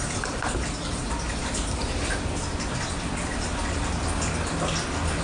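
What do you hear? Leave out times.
Mod Podge glue poured from a small plastic tub onto paper scraps.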